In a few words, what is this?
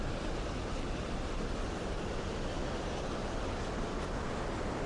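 waterfall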